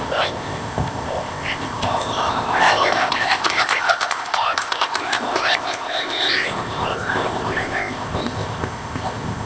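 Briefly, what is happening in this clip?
Indistinct shouts and calls from footballers across an open grass pitch, in short scattered bursts.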